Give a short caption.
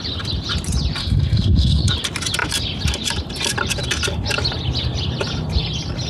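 Small birds chirping in the background, with scattered sharp clicks and scratches throughout.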